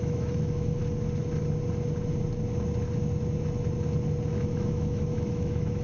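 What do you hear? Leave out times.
Claas Lexion combine harvester running, heard from inside the cab.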